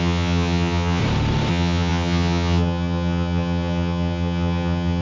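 Charter fishing boat running at speed: a steady engine drone with the rush of water and wind along the hull. About three seconds in the sound changes abruptly, the hiss thinning and the low engine drone growing stronger.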